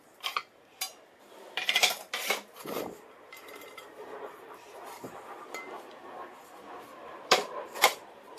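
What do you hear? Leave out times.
Old non-stick frying pans clanking and knocking against each other and the wooden table as they are picked up, moved and set down: scattered sharp metal knocks, some in quick clusters.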